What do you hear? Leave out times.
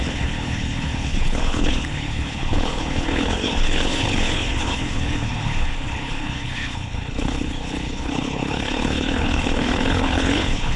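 Honda CRF250F dirt bike's single-cylinder four-stroke engine under way, its revs rising and falling again and again as the rider throttles on and off over the trail.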